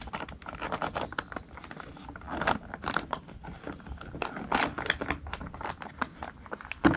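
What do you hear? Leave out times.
Crinkling and rustling of paper and plastic food pouches being handled and opened, with scattered small clicks, scrapes and clinks from an aluminium camping pot and utensils.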